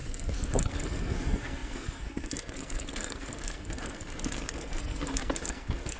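Mountain bike clattering over a rock garden: a quick, uneven run of knocks and rattles from the bike, over a steady rumble of wind on the microphone.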